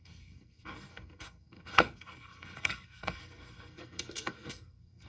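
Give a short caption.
Hands handling an album's cardboard and paper packaging: card sliding and rustling, with scattered taps and knocks on a wooden desk.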